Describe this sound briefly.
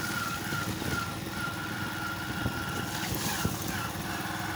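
Vehicle running slowly over a rough gravel and dirt road, with a steady high whine and a low rumble.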